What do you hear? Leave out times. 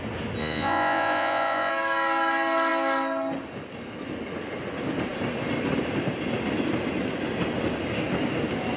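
South Shore Line electric commuter train sounding its horn for a grade crossing in the standard pattern: long, long, short, long, the last blast held longest.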